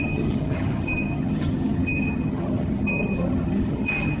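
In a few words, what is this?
medical device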